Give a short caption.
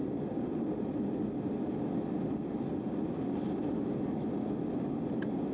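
Steady cabin noise inside an Airbus A320 in flight after takeoff: jet engine and airflow noise heard as an even, deep rushing sound.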